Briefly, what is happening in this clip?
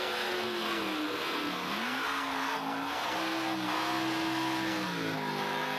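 Lifted Chevrolet pickup's engine revving hard as the truck churns through deep mud, its pitch dipping and climbing again.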